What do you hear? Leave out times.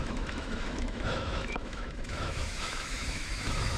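Mountain bike riding a dirt jump trail, heard from an on-bike action camera: dense wind and tyre noise with chain and frame rattle.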